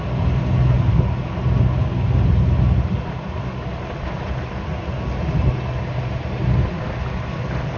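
A small car ferry's diesel engine running under way: a steady low drone. Wind buffets the microphone in uneven low gusts.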